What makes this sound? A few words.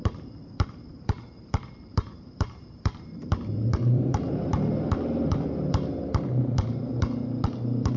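basketball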